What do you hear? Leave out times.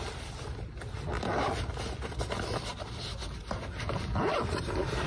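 Zipper on a soft-sided lunch bag being pulled open in several separate strokes, with rustling and scraping of the bag's fabric between them.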